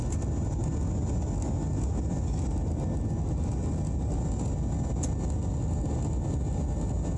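Airliner cabin noise during takeoff: the jet engines and rushing air make a loud, steady, deep rumble.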